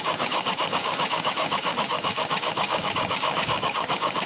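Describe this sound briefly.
Model George Whitney triple-expansion piston-valve steam engine running under steam, its exhaust and valve gear making a rapid, even chuffing beat.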